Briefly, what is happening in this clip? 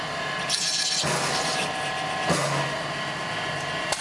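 Horizontal wooden screw machine running with a steady motor whine.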